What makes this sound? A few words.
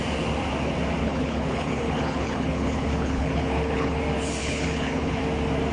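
train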